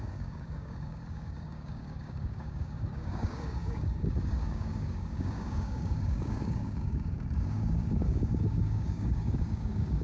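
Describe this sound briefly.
DA-200 four-cylinder boxer engine of a 40%-scale Extra 330 LX model airplane running at low throttle while it taxis.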